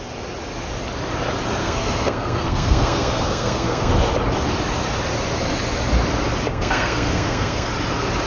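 Hand pump sprayer misting citrus pre-wash onto a car's paintwork and wheels: a steady hiss of spray that briefly breaks off a few times, with a low steady hum underneath.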